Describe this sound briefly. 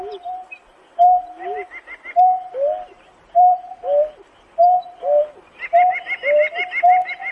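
Greater painted-snipe giving a long, steady series of low hooting calls, with lower notes that slide downward mixed in between.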